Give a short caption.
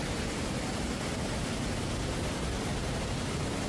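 Waterfall: falling water rushing with a steady, even hiss that does not change.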